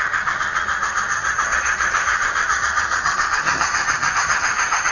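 Sound-equipped HOn3 model of a D&RG Class 70 2-8-0 steam locomotive, its speaker giving a steady rhythmic steam chuff of about six hissing beats a second as the engine approaches.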